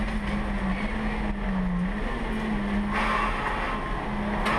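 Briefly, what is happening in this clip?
Honda Brio race car's 1.2-litre L12B i-VTEC four-cylinder engine running steadily at speed, heard from inside the cabin.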